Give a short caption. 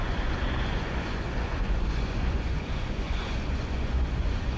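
Sailboat hull moving through choppy water under sail, with steady rushing and splashing along the hull and occasional slaps of spray. Wind buffets the microphone with a low rumble throughout.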